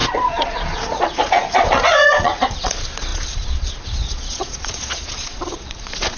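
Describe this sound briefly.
Chickens.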